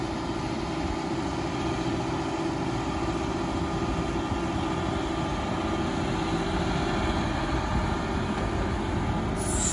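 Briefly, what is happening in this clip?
Wheel loader's diesel engine running steadily while it works.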